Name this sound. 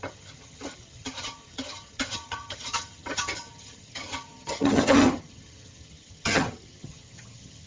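kitchenware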